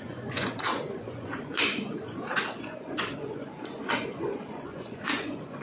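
Close-up eating sounds: wet chewing and lip smacks as stewed tuna jaw and rice are eaten by hand. About a dozen sharp, moist smacks, irregular, roughly one every half second.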